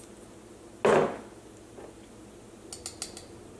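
A single sharp clink of kitchenware about half a second in, ringing briefly, followed by a few faint light ticks near the end.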